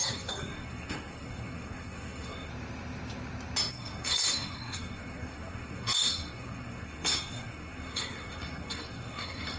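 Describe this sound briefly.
Steel tools and parts clinking against a steel oilfield pump body.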